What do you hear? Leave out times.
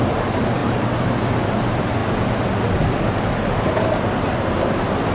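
A mountain river rushing over rocks in small rapids: a steady, even rushing noise.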